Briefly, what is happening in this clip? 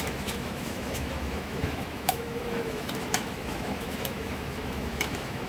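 Plastic drinking straws being handled and fitted together: rubbing and rustling with scattered sharp clicks and taps, over a steady low hum.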